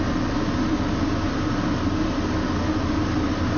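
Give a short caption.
Tosaden streetcar running, heard from inside the car: a steady rumble of motor and wheels.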